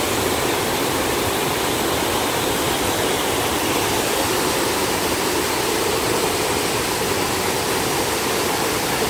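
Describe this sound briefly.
Niagara Falls: a huge volume of water pouring over the brink and crashing into the river below, heard close up as a steady, unbroken rush.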